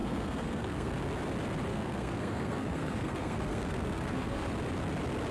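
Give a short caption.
Loud, steady rush of airflow buffeting the microphone of a compact camera riding on a model motor glider in flight, with no clear motor tone.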